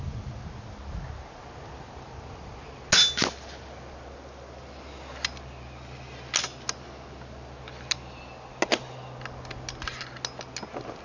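FX Impact X .25 regulated PCP air rifle firing one shot: a single sharp crack, with a second, quieter crack about a third of a second later. Then a few separate sharp clicks and a run of small clicks as the side lever is worked to cock the rifle and load the next pellet.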